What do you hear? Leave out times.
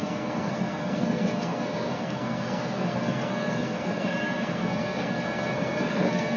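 Interior running noise of an InterCity 225 Mark 4 passenger coach at speed: a steady rumble of wheels on rail with a few faint steady hums.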